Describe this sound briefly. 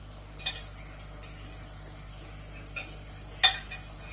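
A metal fork clinking and scraping against a plate a few separate times, gathering the last of the food.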